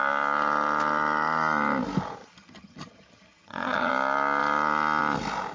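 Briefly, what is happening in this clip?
Cape buffalo bellowing in distress while lions attack it.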